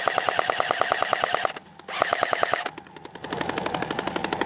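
A&K M249 SAW airsoft electric gun firing full-auto: a long burst of about a second and a half, a short pause, then a shorter burst. Near the end, quieter rapid full-auto fire follows.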